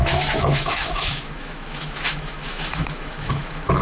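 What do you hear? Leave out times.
A steel cleaver chopping a trout into steaks on a wooden cutting board: a run of knocks.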